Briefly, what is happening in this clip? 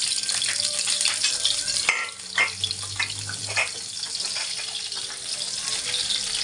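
Pieces of tuna frying in hot oil in a stainless steel pan.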